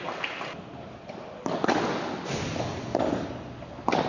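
Padel ball knocks, bounces and racket hits, about four sharp knocks with the last near the end the loudest, echoing in a large indoor padel hall.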